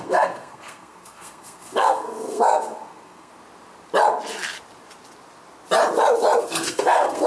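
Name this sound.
dog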